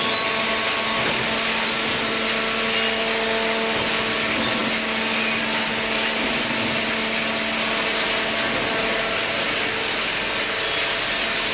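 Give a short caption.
Horizontal hydraulic cardboard baler and its feed conveyor running: a steady mechanical drone under a constant hum.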